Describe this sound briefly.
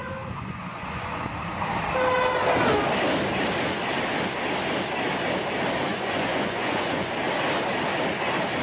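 WAP-5 electric locomotive and Gatimaan Express coaches passing at about 160 km/h. There are two horn blasts.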